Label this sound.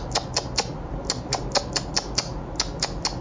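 computer clicks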